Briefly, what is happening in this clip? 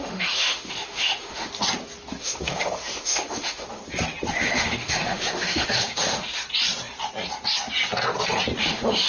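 Two Shih Tzus play-fighting, growling and whimpering at each other in irregular short bursts, over the scuffle of paws and bodies on a padded blanket.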